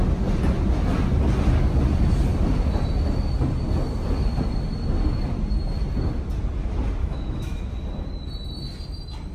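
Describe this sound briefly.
R62A subway train running into a station, rumbling, its wheels clicking over rail joints.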